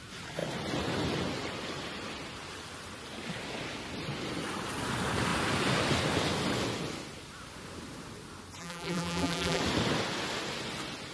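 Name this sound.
wind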